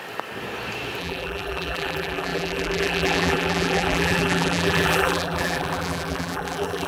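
A diesel locomotive hauling a container freight train passes at speed: its engine note grows steadily louder, peaks as the locomotive goes by about five seconds in, and near the end gives way to the rush of the container wagons.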